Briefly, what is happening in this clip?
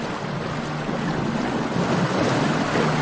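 Steady rushing of wind over the microphone outdoors, with a faint low hum coming and going beneath it.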